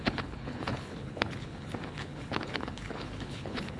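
Footsteps of a person walking at a steady pace on brick paving, a sharp step roughly twice a second.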